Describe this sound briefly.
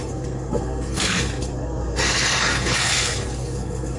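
Oven-dried bread cubes crushed and crumbled by hand over a metal baking sheet: irregular dry crackling and rustling, with bits of crust and crumbs tapping onto the tray.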